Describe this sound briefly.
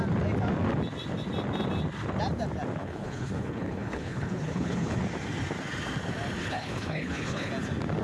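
Wind rushing over the microphone of a moving motorcycle, with the engine and road noise running steadily underneath.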